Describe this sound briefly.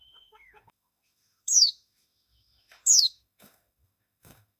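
Female white-eye (pleci) calling.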